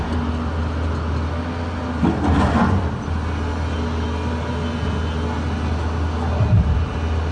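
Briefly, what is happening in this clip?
Doosan hydraulic crawler excavators' diesel engines running steadily.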